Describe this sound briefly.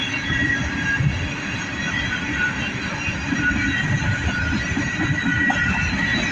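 Freight train tank cars rolling past, a steady rumble of steel wheels on rail with irregular knocks. Short, thin, high-pitched wheel squeals come and go over it.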